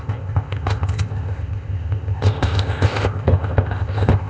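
Hands scratching and crinkling the plastic wrap and packing tape on a cardboard parcel: irregular crackles and rustles that get busier about halfway through, with one sharp crackle near the end. A steady low hum runs under it.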